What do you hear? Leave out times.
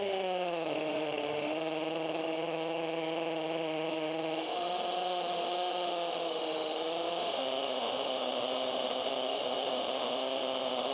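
Toyan FS-L400 14 cc four-cylinder four-stroke nitro model engine running.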